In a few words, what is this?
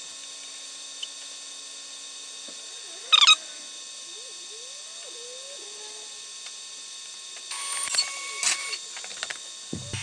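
plasma table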